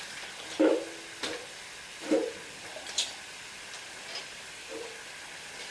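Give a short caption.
Demolition noise.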